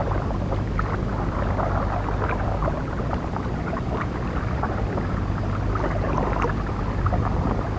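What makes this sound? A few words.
kayak paddle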